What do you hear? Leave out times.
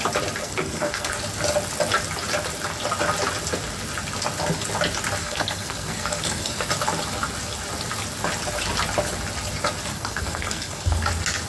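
Eggs frying in hot oil in a pan: a steady sizzle full of many small crackles and pops.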